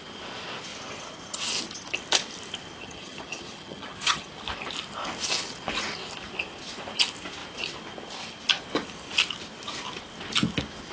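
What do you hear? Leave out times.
Close-miked eating of spicy instant noodles: chewing with an irregular stream of wet mouth smacks and sharp clicks. A faint steady high whine runs underneath.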